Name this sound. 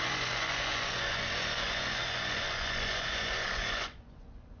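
reciprocating saw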